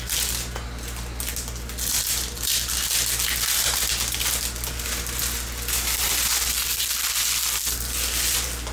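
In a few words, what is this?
foil wrapper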